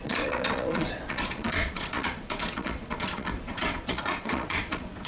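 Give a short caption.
Socket ratchet clicking in repeated short strokes as the 7/16 lock nut is run down on a cam arm pin of an Arctic Cat primary clutch.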